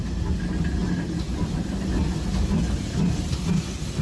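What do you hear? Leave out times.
GWR Hall class 4-6-0 steam locomotive No. 4930 hissing steam.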